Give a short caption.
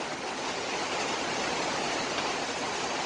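Sugar syrup at a rolling boil in a wide metal pan with rosogolla (chhena balls) cooking in it: a steady bubbling hiss.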